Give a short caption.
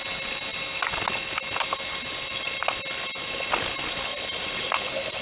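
Irregular sharp clicks, knocks and scrapes of hand tools, pliers among them, working old reclaimed boards, with near silence between the strokes.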